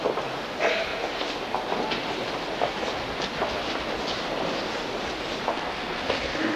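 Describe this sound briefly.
Steady rumbling church ambience from a congregation moving in a queue: shuffling footsteps, rustling and small knocks scattered throughout, picked up by an old camcorder's microphone with its hiss.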